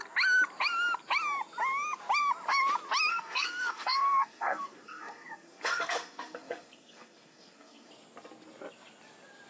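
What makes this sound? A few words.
puppy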